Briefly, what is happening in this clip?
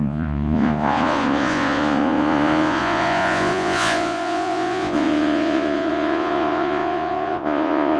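Porsche 997 GT3 rally cars' flat-six engines at full throttle on a rally stage.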